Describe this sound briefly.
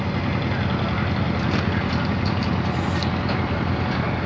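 A steady low engine drone.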